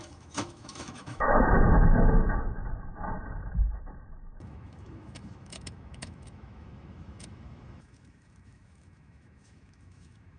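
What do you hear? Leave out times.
Metal clinks and rattles as a titanium wood stove is handled.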